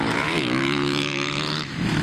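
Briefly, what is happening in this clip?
Motocross bikes racing, their engines revving up and dropping off again and again as the riders work the throttle through the jumps and corners.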